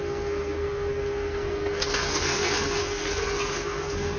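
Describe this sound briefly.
Stainless-steel toilet flushing in a tiled cubicle.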